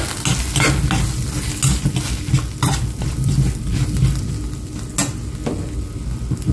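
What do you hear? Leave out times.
Shallots, garlic and green chillies frying in oil in a steel kadai, stirred with a slotted steel spatula.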